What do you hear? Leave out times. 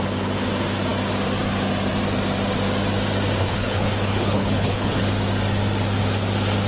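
Heavy truck's diesel engine running steadily at low speed.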